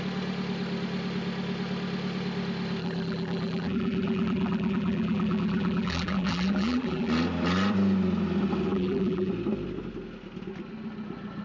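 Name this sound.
truck engine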